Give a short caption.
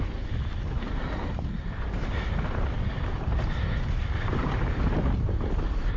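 Wind buffeting a helmet camera's microphone and the tyres of a mountain bike rumbling over a dirt and root trail at speed, with frequent knocks and rattles from the bike over bumps.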